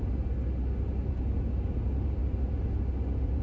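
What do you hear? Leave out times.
Road noise inside a moving car's cabin: a steady low rumble of tyres and engine at cruising speed.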